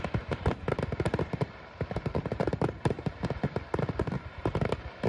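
Aerial fireworks shells bursting in rapid succession, a dense, unbroken run of sharp bangs and cracks, several a second.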